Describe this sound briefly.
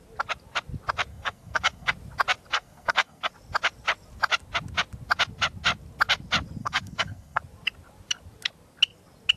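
Red-legged partridge.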